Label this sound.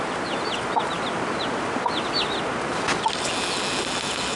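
chicken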